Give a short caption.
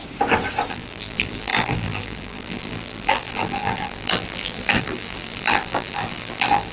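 Metal spatula scraping and tapping against a non-stick wok as sliced onions and green chilies are stirred in oil, with a faint sizzle of frying.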